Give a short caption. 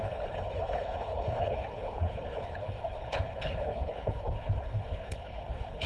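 Swimming pool water heard from underwater.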